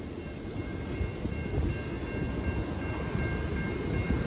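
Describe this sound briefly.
Heritage train's carriages rolling past a level crossing, wheels rumbling and clacking over the rails and growing louder.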